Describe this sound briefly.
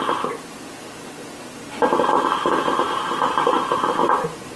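Hookah water bubbling as smoke is drawn through the hose. There are two pulls.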